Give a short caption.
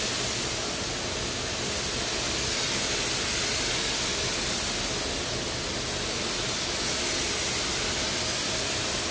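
Compressed-air paint spray gun hissing steadily as the trigger is held and paint goes onto the car's panels.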